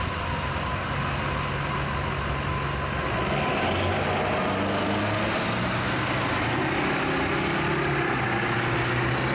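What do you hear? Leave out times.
Pickup trucks' engines pulling away and driving across the railroad crossing as the gates go up, over a steady rushing noise.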